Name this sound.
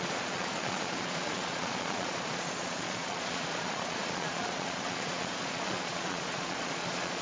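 paper sheeter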